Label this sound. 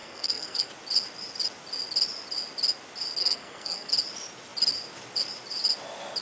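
cricket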